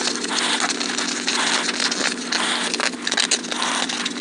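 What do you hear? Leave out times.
Glue-coated leather sheet being handled and worked around a kydex holster shell: irregular crinkling and crackling from the tacky contact cement and leather. A faint steady hum runs underneath.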